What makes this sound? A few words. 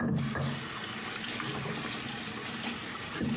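water tap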